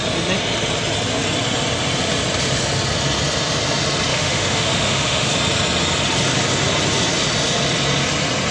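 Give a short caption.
Steady background noise at a street-food griddle stall.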